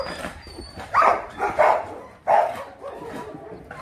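A dog barking at a shelter: three loud barks from about one to three seconds in, then quieter ones.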